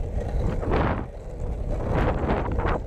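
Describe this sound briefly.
Skateboard wheels rolling over asphalt with a steady low rumble and hum, while wind buffets the microphone in several brief gusts.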